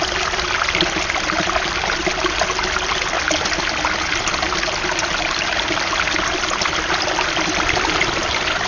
Sainte-Énimie, France - Stream
After an horrible night in the tempest, a peaceful little stream, hurtling the mountain.
5 March 2015